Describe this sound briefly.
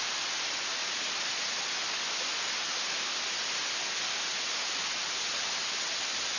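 Tall, narrow waterfall pouring down a rock cliff.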